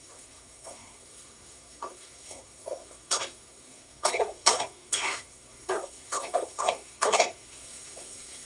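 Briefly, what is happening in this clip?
A spatula scraping and knocking against a wok in runs of quick clatters while vegetables are stir-fried, over a steady faint sizzle.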